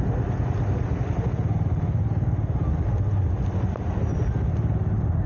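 Motorcycle engine running steadily while riding, a dense low rumble with no change in pace.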